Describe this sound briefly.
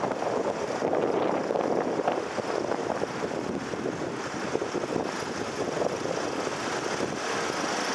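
Traffic idling at a red light, picked up by a camcorder microphone on a car roof.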